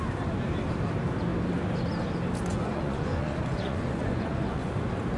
Ανθυπασπιστού Μιλτιάδη Γεωργίου, Ξάνθη, Ελλάδα - Central Square/ Κεντρική Πλατεία- 10:15
People talking, people passing by, woman laughing, distant traffic.
Περιφέρεια Ανατολικής Μακεδονίας και Θράκης, Αποκεντρωμένη Διοίκηση Μακεδονίας - Θράκης, 12 May 2020